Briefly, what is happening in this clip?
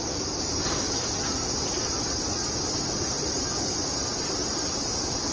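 Steady high-pitched chirring of an insect chorus, like crickets, over low background rumble.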